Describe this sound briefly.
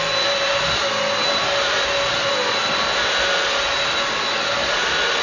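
Bissell CrossWave wet-dry vacuum mop running in rug mode while it is pushed over an area rug. It makes a steady, loud motor whine over a rushing suction hiss.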